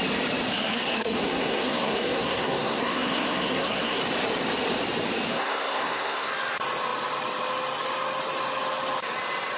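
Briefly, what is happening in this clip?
Large vertical band saw running and cutting through rough wooden slabs: a steady whine under the hiss of the blade in the wood.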